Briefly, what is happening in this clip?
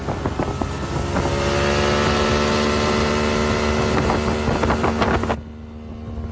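Two-stroke Mercury 90 outboard pushing a 17-foot speedboat at about 30 mph, a steady drone.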